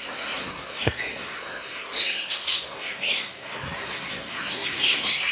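Zebra finches calling in a cage: a running patter of short chirps, with two louder calls, one about two seconds in and one near the end. A single sharp knock about half a second in.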